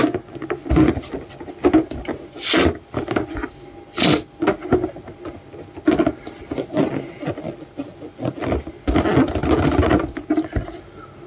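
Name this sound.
balloon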